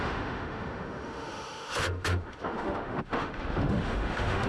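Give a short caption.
CTI Pro38 266H126 rocket motor's exhaust noise fading away as the motor burns out.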